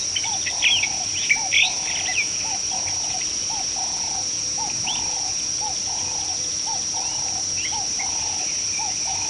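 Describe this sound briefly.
Outdoor savanna ambience: several wild birds chirping and trilling over a steady high-pitched insect drone.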